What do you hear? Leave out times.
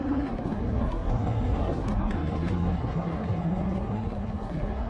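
Homemade off-road mobility scooter riding along.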